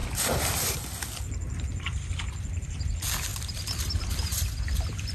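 Footsteps crunching through dry rice straw stubble, a few scattered crackly steps over a faint low rumble.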